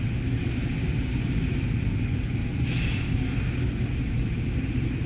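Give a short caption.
Steady low rumble of room noise.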